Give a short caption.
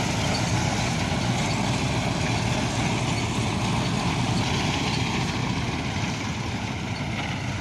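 Vintage Massey-Harris self-propelled combine harvester running while it cuts wheat: its engine and threshing machinery make a steady machine noise that grows louder as it draws closer.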